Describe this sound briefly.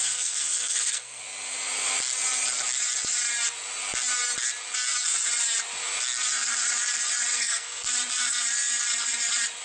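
Dremel rotary tool running steadily, its bit grinding off the small mounting tabs behind the headlights and grilles of a diecast model car body. The grinding comes in repeated short passes as the bit is pressed in and lifted.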